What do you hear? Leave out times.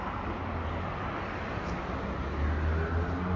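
Road traffic passing, a continuous rush of cars that swells and eases.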